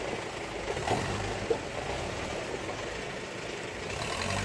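Off-road vehicle engine idling steadily, with a few short knocks, the sharpest near the end.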